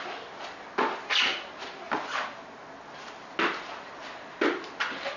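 Thuds of a person doing burpees on an exercise mat over a hardwood floor: hands slapping down and feet landing from the jumps, about six knocks, roughly one a second.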